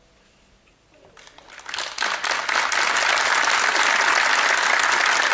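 A moment of near silence, then a large audience breaks into applause about one and a half seconds in; the clapping swells within a second to a steady, dense roar of many hands.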